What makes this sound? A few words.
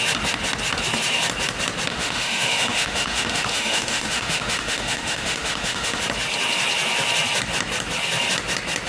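power hammer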